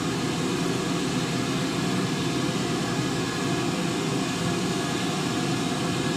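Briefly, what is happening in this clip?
BR Standard Class 5 steam locomotive 73156 heard from its front end.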